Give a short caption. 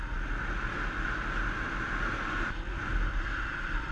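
Wind rushing over the microphone of a camera on a moving motorbike, with the engine's low rumble underneath.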